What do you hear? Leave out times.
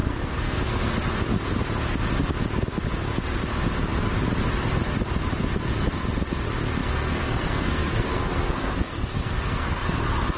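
Go-kart engine running flat out on track, heard from a camera mounted on the kart, its pitch climbing as it accelerates, under a heavy low rumble.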